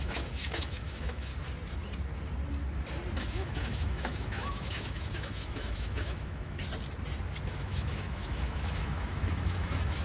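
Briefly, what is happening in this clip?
Long-handled scraper blade scraping dried paint off a shop-window glass pane in continuous, rapid scratching strokes, with a few sharper clicks along the way.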